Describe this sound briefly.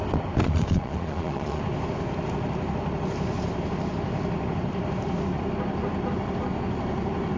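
Caterpillar C9 ACERT diesel engine of an articulated Neoplan AN459 transit bus humming steadily, heard from inside the bus while it runs.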